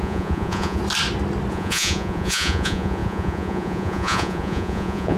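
Handling an airsoft pistol and concealed holster: a few short, sharp clicks and snaps, the loudest three in the first half and another about three and a half seconds in.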